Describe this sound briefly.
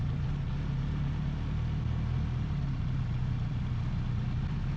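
Motorcycle engine running steadily while riding, with road and wind hiss.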